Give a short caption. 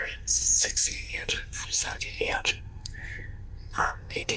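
A man whispering numbers one after another, counting aloud through the eight hundreds.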